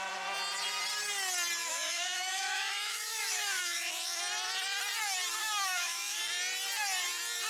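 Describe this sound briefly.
Small high-revving model aircraft engines of F2C control-line team racers. Their pitch rises and falls with every lap as the models circle, with several engines heard at once.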